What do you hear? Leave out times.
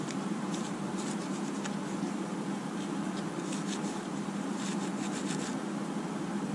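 Light, scattered clicks and taps from a circuit board being handled and turned over by hand, over a steady low hum.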